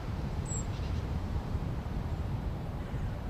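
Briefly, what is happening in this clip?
Strong, gusty wind blowing through the bare branches of a 70-year-old birch tree in winter.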